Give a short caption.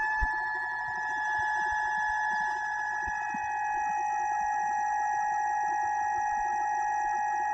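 Tektro bleed pump machine's electric pump running with a steady whine while it flushes old mineral oil out of a hydraulic disc brake system.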